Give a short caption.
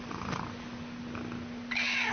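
Domestic cat meowing.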